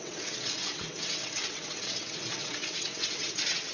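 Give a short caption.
Aluminium foil crinkling and crackling as it is rolled by hand into a tight round log, a dense run of small crisp clicks.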